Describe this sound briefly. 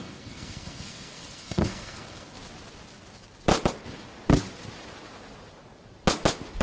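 Fireworks display.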